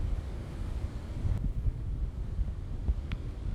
Ctra. las Meleguinas, Las Meleguinas, Las Palmas, Spain - The storm ema inside and outside of the house
the local tv news and howling of the wind outside the house.
2 March 2018, ~19:00